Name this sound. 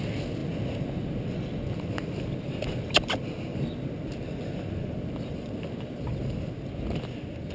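background noise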